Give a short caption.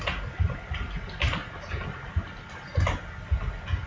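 Computer keyboard and mouse clicks: about a dozen short, irregularly spaced clicks as Ctrl+R is pressed again and again and each loop cut is placed with the mouse.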